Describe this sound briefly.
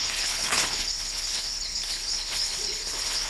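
Steady high-pitched drone of rainforest insects, with a few faint snaps and clicks scattered through it.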